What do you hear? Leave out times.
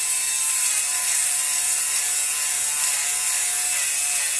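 Battery-powered electric lint remover (fabric shaver) running steadily, its blades shaving the bobbles off a wool coat's pilled surface: an even motor hum with a hiss.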